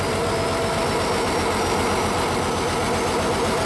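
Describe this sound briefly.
ČKD T448p diesel shunting locomotive's six-cylinder diesel engine running steadily as the locomotive moves, heard close beside the engine-room louvres.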